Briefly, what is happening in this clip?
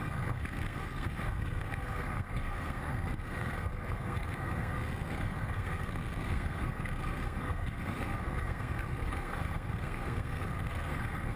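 Cigarette 27 Squadron speedboat running flat out on its 540 cubic-inch big-block V8 through a Konrad stern drive. It holds a steady engine note over a heavy rumble of water rushing and spraying along the hull.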